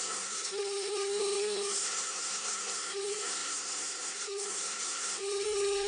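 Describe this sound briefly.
An electric power tool running steadily with a rasping, grinding sound as it works the piece.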